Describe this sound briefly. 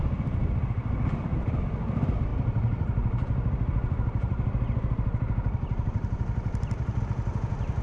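Honda Clubman motorcycle engine running.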